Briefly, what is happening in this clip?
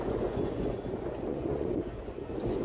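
Wind gusting on the microphone on the deck of the passenger ship KM Leuser under way, over a steady rush of sea and ship noise.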